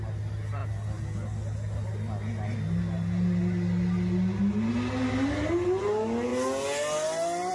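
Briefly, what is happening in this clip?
Supercar engines accelerating hard, the note climbing in pitch.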